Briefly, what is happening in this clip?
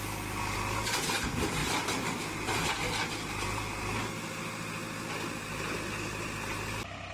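An engine idling steadily, with a strong low hum.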